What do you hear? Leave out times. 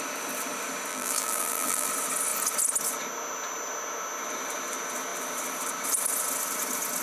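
Metal lathe running with its chuck spinning, a trepanning tool cutting into the face of a turning acetal disc. It gives a steady machine whine.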